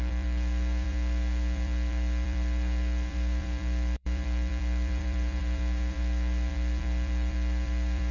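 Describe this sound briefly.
Steady electrical mains hum on the audio feed.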